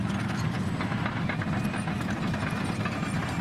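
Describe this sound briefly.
Heavy diesel earthmoving machines working, a steady low engine drone with a fast metallic clatter over it.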